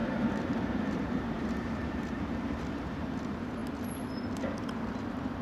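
Two-car Tatra T3 tram set running along the tracks and moving away. A steady rumble with a faint motor whine slowly fades.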